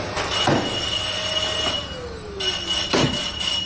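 Vacuum cleaner running with a steady whine, broken by three sharp clicks or knocks.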